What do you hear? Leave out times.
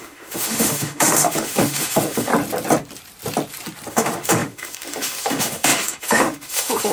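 Steel bar clamps being unscrewed and lifted off wooden boards, giving an irregular run of metallic clicks, rattles and wooden knocks.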